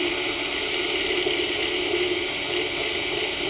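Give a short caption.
Power drill running steadily with an 8 mm bit, boring a hole through a carbon-fibre hydrofoil wing: an even whirring hiss with a faint high whine.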